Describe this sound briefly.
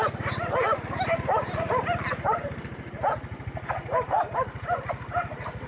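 Dogs barking and yipping, short sharp barks coming in quick irregular runs again and again.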